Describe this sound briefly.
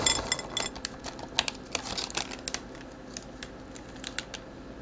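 A bag of chocolate chips crinkling as it is handled and opened.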